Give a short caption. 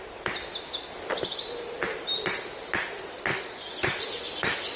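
Woodland birds singing, with high chirps and trills.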